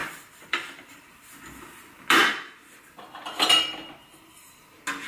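Steel rails and side panel of an IKEA Helmer drawer cabinet knocking together as the rails are fitted and clicked into place: a series of sharp metallic clanks and clicks, the loudest about two seconds in, with a cluster of quicker ones near the end.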